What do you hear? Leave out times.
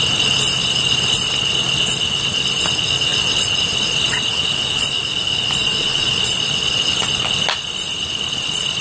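A chorus of night grass insects (crickets and katydids).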